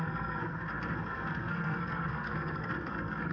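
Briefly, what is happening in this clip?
Case IH tractor engine running steadily as it pulls a Kuhn Knight feed mixer wagon along the bunk, with the wagon's mixer and discharge conveyor running as ground hay ration pours into the bunk.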